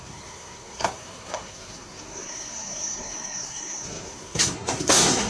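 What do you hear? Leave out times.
Flatbed die-cutting press cycling: clicks and knocks as a sheet is pulled off the bed.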